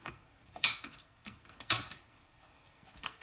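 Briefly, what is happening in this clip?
Wire cutters snipping through a dishwasher door's wiring and plastic clips, in irregular sharp clicks and snaps.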